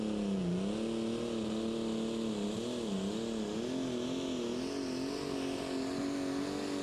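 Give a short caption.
Case IH super stock pulling tractor's turbocharged diesel engine running flat out under load, its pitch wavering up and down as it pulls the sled.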